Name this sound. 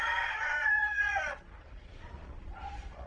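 rooster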